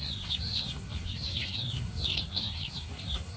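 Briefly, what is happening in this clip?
Many birds chirping: a dense, overlapping run of short high chirps that each sweep downward in pitch, over a low steady rumble.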